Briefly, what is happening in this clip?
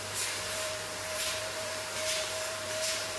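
Vacuum cleaner with a hose attachment running steadily, with a constant whine over the motor's hum.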